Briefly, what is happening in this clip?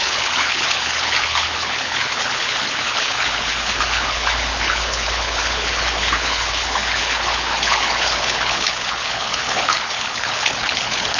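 Swimming-pool deck jets and a bubbler fountain splashing into the pool water, a steady patter of many small splashes like rain.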